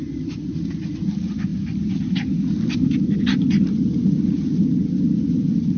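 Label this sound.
dog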